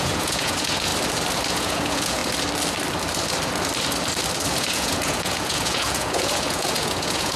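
Fully involved house fire burning: a steady rushing of flames with many short, sharp crackles and pops scattered throughout.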